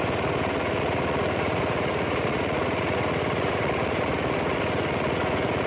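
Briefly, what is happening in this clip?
The 11 HP gasoline engine of a log splitter runs just after being started.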